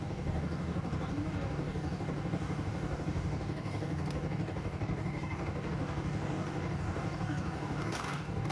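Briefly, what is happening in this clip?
Steady motor hum, like an engine running.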